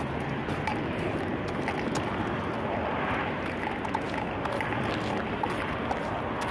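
Steady outdoor noise of wind and distant road traffic, with a few light clicks scattered through it.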